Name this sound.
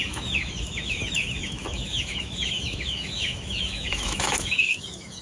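duckling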